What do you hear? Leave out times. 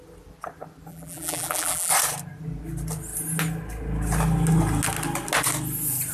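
Clear plastic compartment tackle box being handled and closed.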